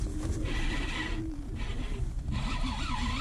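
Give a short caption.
Wind buffeting the camera microphone: a dense low rumble that gusts and eases, with short lulls.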